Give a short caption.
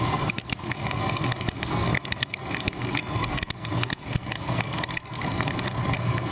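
Case IH 1680 Axial-Flow combine threshing wheat, heard from inside the machine at the rear of the rotor and concave. A loud, steady mechanical din with a low hum and a higher whine, over a constant rattle of straw and grain striking the sheet metal.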